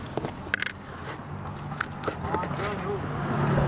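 Outdoor background with faint voices talking at a distance, scattered light clicks and taps, and a low steady hum near the end.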